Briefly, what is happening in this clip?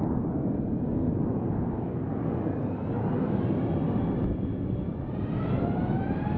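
Airbus A321neo's CFM LEAP-1A turbofan engines running over a steady rush of jet noise.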